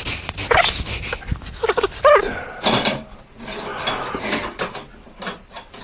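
A dog whines in short wavering cries, most clearly about two seconds in, over scattered clicks and rattles of shelving parts being handled.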